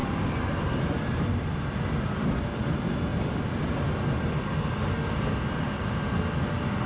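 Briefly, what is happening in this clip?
Chicago 'L' train car in motion, heard from inside: a steady, loud rumble of the wheels on the rails and the car body.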